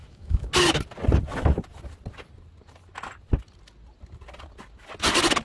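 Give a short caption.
Irregular wooden knocks, clunks and scrapes of pine 2x4 boards being handled, set down and fitted together on a wooden workbench, some coming in quick clusters.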